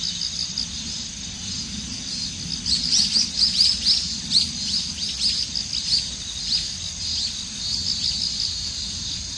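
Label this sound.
crickets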